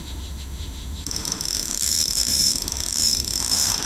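Spinning reel being cranked, a steady high-pitched whir with fine rapid ticking that starts about a second in, as a spinner lure is retrieved.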